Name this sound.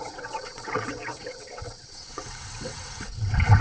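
exhaled bubbles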